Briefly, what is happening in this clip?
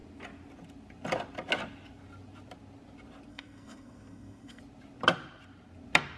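Plastic trim bezel of a BMW E46 headlight being pressed onto the housing, its clips snapping into place.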